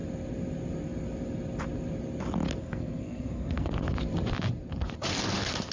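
A few light taps and clicks of a kitten moving on a wooden floor, then, about four and a half seconds in, a loud crinkling rustle of plastic shrink-wrap for about a second.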